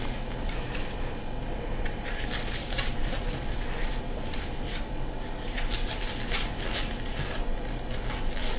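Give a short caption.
Thick polyester cord rustling and scraping as a plastic crochet hook is pushed through the stitches and yarn is drawn through, in irregular bursts while single crochet stitches are worked along a row.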